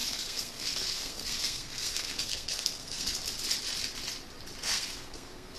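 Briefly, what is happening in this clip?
Small plastic bags of diamond painting drills rustling and crinkling as they are gathered up and slid across a table.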